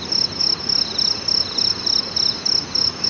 田份橋, 桃米巷, 埔里鎮 - Insects sounds
In the fields, Insects sounds
Zoom H2n MS+XY